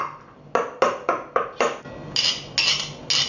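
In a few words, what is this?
mortar and pestle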